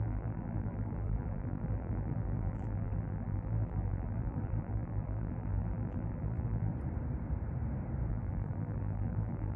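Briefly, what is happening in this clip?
Steady, low outdoor rumble with no distinct events.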